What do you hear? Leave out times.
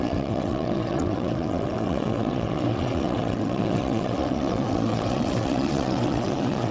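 Small 6–7 hp ketinting racing-boat engines running flat out: a loud, steady engine drone.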